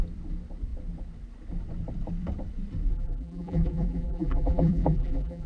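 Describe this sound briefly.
Fishing boat at sea: a steady low rumble.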